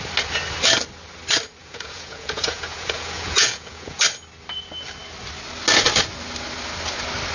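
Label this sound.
hammer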